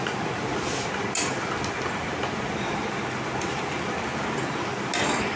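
Curry simmering in a pan on a gas stove, a faint steady hiss, with a spatula clicking once against the pan about one and a half seconds in and scraping briefly near the end.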